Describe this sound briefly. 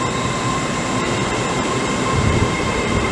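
Hitachi Class 800 train running slowly past along the platform, a steady high whine over the rumble of its wheels and running gear.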